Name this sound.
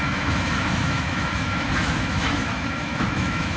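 freight train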